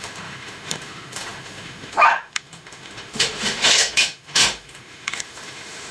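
A dog barking several times: once about two seconds in, then a quick run of barks a little later.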